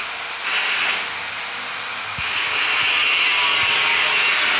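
Handheld electric power tool working on a steel stair railing: it runs briefly, stops, gives a short burst about a second in, then runs steadily from about halfway through.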